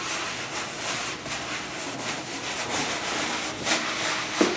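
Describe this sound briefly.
Cheesecloth and a sponge rubbed and dabbed over a wall to blend wet glaze. A quick run of scrubbing strokes comes first.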